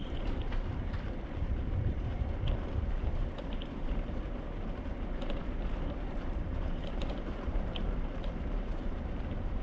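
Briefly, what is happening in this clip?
Bicycle tyres rumbling over brick paving with wind on the microphone, a steady low noise, with a few short high ticks now and then.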